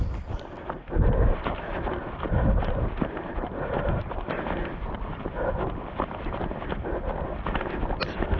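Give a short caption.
Footsteps on a paved road, with wind rumbling on the microphone.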